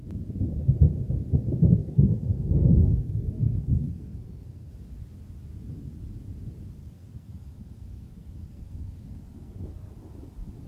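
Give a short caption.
Rolling thunder.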